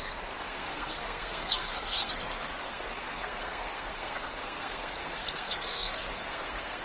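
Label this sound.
bird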